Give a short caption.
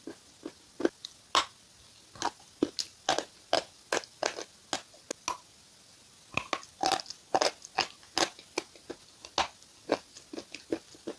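Close-up crunching and chewing of pressed grey chalk, some chunks coated in a thick, creamy chalk paste.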